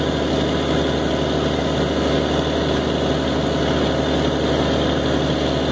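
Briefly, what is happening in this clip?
Engine-driven pump running steadily at an unchanging speed, about half throttle, with an even drone of several steady tones. The engine is working the pump against about 146–150 outlet pressure, held by an automatic throttle controller that is reaching for its maximum pressure.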